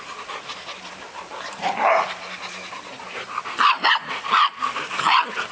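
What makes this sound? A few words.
puppy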